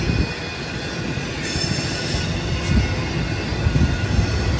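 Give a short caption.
Double-stack intermodal freight train rolling past with a steady low rumble of wheels on rail.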